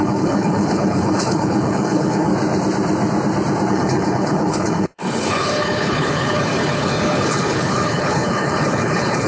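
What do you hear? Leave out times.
A Class W2 diesel-hydraulic locomotive running at speed, heard from its cab window as a loud, steady mix of engine and running noise with faint steady whines.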